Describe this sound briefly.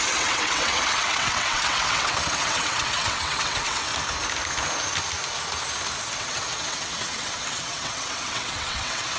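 Märklin HO-scale S 3/6 model steam locomotive running with a train of coaches on Märklin M-track, giving a steady hiss with the running noise of the train on the metal track.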